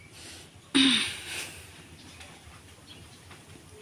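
A woman's breathing between words: a breathy intake at the start, then about a second in a sudden loud breathy exhale with a short falling voiced sound, like a sigh or a breathy laugh, then quiet breathing.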